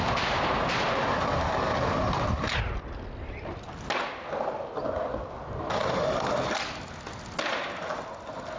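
Skateboard wheels rolling on concrete, a rough rumble that drops away about two seconds in. Three sharp clacks of the board hitting the ground follow, with quieter rolling between them.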